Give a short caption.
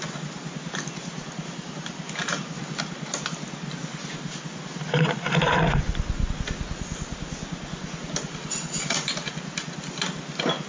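Light clicks and knocks of metal bicycle-axle parts, a universal joint on a drive shaft, being handled and moved on a workbench.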